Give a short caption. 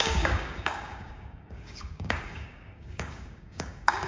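Table tennis rally: a celluloid-type ping-pong ball clicking sharply off rubber bats and the table in quick, irregular succession.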